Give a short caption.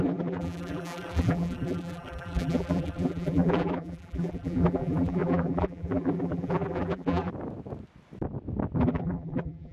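Strong gusty wind on the microphone at a burning wildfire: a rushing, buffeting noise with many short cracks.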